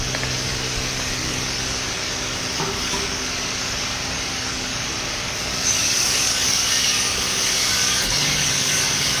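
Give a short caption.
Chamber vacuum packing machine's vacuum pump running steadily, a hum over a rushing hiss, as it draws the air out of the closed chamber.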